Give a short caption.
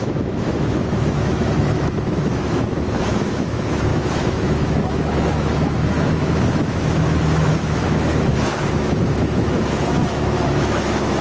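Long-tail boat's engine running steadily under way, a loud even drone, mixed with water rushing past the hull and wind buffeting the microphone.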